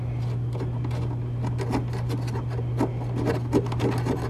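A tail light mounting bolt being hand-threaded, with small irregular scrapes and ticks of fingers working the bolt against the trim. A steady low hum runs underneath, and a sharp click comes right at the start.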